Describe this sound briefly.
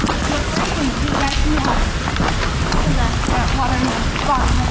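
Steady footsteps of people walking with a dog on a paved road and gravel, with faint talking underneath.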